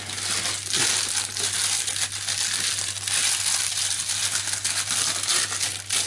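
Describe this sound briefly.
Plastic packaging crinkling and rustling loudly as a polythene mailer and a clear plastic bag are handled and torn open.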